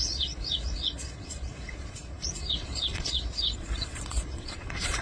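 A bird calling in two runs of short, high, falling chirps, about three a second, with a single sharp click about two and a half seconds in.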